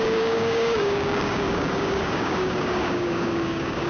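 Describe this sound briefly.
Onboard sound of a superbike engine at race pace.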